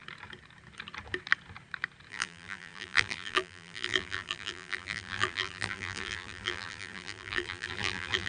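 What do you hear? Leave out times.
Raindrops striking a hard surface right by the microphone, heard as dense, irregular clicks.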